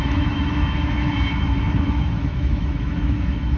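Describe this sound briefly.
Union Pacific freight train rolling past, its cars making a steady low rumble on the rails.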